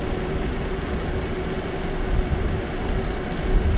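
Hover-1 electric scooter ridden at speed on pavement: a steady low rumble of tyres and passing air, with a faint steady whine, and a sharp click near the end.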